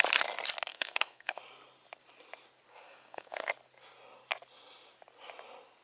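Loose stones and gravel crunching and clattering as a hand rummages through them, densest in the first second, then a few scattered clicks of stone on stone.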